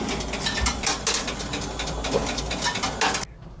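New York City bus fare box counting deposited coins: its coin mechanism runs with a low hum and irregular clicks and ticks, then cuts off suddenly near the end.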